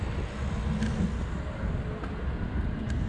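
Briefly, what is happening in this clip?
Steady road traffic on a busy city street, with a heavy low rumble of wind buffeting the microphone.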